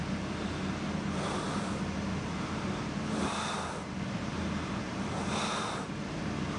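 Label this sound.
breathing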